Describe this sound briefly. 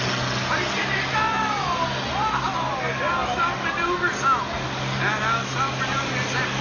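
Diesel engines of several combine harvesters running steadily at a demolition derby, a constant low drone, with crowd voices chattering over it.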